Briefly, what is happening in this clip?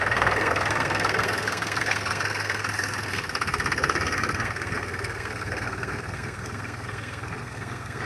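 A motor vehicle's engine runs past: a steady low hum throughout.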